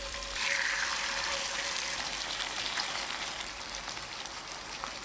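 Coated chicken thigh pieces sizzling as they are laid with tongs into hot olive oil in a cast-iron skillet. The sizzle swells to full strength about half a second in and carries on as a steady hiss.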